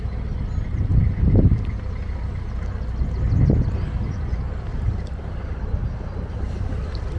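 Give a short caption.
A narrowboat's inboard diesel engine running steadily at cruising pace, a low even hum.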